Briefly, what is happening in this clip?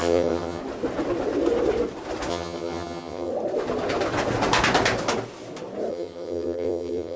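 A flock of domestic roller pigeons cooing together in a small enclosed loft, a continuous overlapping murmur of calls. A few short bursts of rustling break through it.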